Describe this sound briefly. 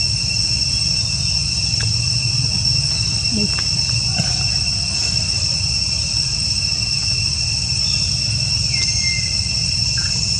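Steady chorus of forest insects: a continuous high whine at two pitches, over a low background rumble, with a few faint short chirps now and then.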